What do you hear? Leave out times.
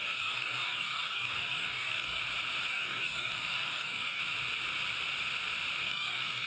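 Sikorsky HH-60 Pave Hawk helicopter in flight, heard from a camera mounted on its outside: a steady rush of airflow over the microphone mixed with rotor and engine noise.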